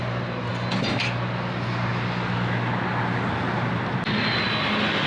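A truck engine idling steadily, with a couple of light clicks, the second about a second in. Near the end a louder rushing noise joins the idle.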